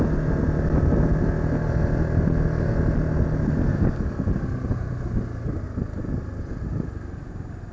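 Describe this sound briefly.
KYMCO motorcycle engine running while riding, with road noise.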